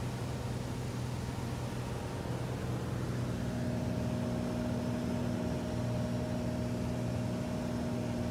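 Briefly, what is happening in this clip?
Cessna 182A Skylane's six-cylinder Continental O-470 piston engine running steadily.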